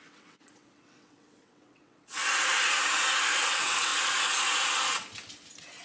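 Aerosol can of whipped cream spraying: one steady hiss of about three seconds, starting a couple of seconds in, with a few faint sputtering clicks as it stops.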